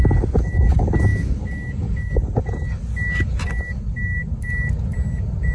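A car's door-open warning chime beeping steadily, a single high tone about twice a second. A few knocks and handling bumps sound near the start, over a low rumble.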